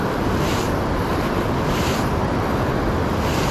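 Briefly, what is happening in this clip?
Wind buffeting the microphone: a steady rushing noise.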